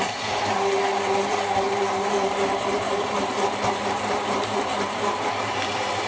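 Hand-held immersion blender running at a steady, even speed, puréeing a tomato-based sauce.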